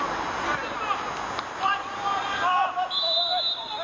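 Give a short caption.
Footballers' and onlookers' voices shouting and calling across an open pitch.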